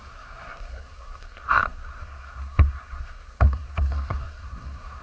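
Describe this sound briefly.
Water slapping and splashing against a racing kayak's hull as it glides, with paddle splashes and drips coming at irregular moments.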